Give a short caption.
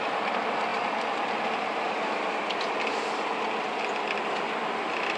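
Steady road noise of a car driving on pavement, heard from inside the cabin: a rushing of tyres and engine.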